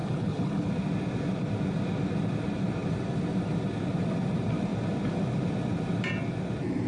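Steady whooshing noise of a kitchen range hood fan running over a gas stove, with one short metallic clink about five and a half seconds in.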